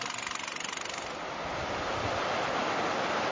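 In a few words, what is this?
outboard motor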